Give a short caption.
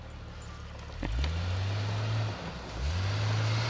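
Lifted Jeep Cherokee's engine revving up and down as it drives through about six inches of snow.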